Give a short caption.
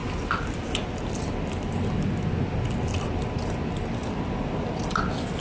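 West Highland terrier chewing and mouthing close to the microphone, a steady wet rustle with a few light clicks.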